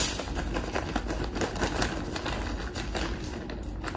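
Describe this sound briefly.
Crinkling rustle of a plastic bag of brown sugar being squeezed by hand, with clumps of sugar falling onto crinkly aluminium foil. Irregular crackles and rustles.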